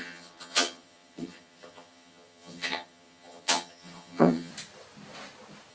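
OO gauge Bachmann Class 20 model locomotive running through the points, its wheels clicking over the rail joints and frogs in a handful of sharp clicks at uneven intervals.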